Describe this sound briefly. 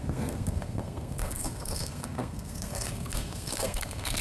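Packing tape and protective plastic film being peeled off the plastic front of a new window air conditioner.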